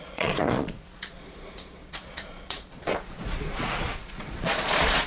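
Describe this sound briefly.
Hand tools and a plastic cutting board being picked up, moved and set down on a wooden workbench: irregular knocks and clatter, with a few brief scraping rustles.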